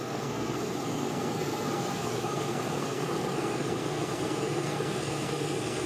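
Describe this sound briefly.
Union Pacific coal trains rolling past on the climb: a steady rumble of the coal cars' wheels on the rails.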